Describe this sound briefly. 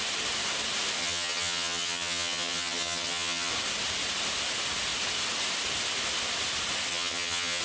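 A tall waterfall falling into its plunge pool: a steady, unbroken rush of falling water.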